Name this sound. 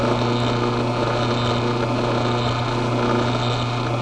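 juicer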